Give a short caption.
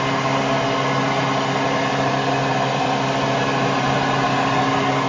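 Steady electrical hum, a low buzz at the mains pitch and its overtones, with an even hiss over it, from equipment in a building whose power is still on.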